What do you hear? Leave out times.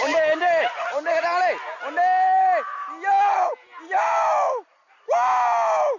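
Several wild boar hunters shouting long, wordless hunting calls.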